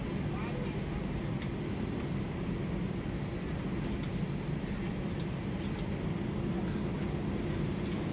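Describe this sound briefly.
Steady low drone inside the cabin of an Airbus A320 parked at the gate, from the engines or APU and cabin air, with faint passenger voices over it.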